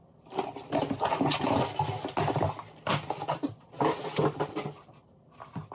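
Cardboard shipping box being opened and rummaged through by hand: dense rustling, scraping and knocking of cardboard and paper. It turns sparser and quieter for the last couple of seconds as a shoe box and its paper wrapping are lifted out.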